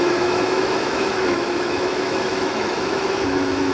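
Vitamix power blender running at speed, puréeing boiled carrots with a little cooking water into a thick sauce: a steady motor whine over a churning rush, with a second, lower motor tone joining about three and a half seconds in.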